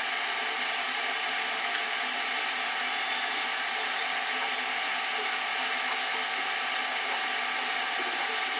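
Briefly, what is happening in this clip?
Steady high whirring hum made of even hiss and several fixed tones, like a small drill. It is most likely quiet room noise played back sped up eightfold, and it starts abruptly.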